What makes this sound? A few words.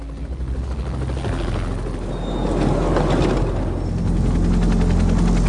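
helicopter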